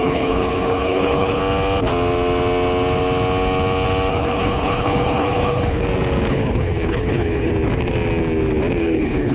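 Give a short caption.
Yamaha MT-10 SP's crossplane inline-four engine under hard acceleration.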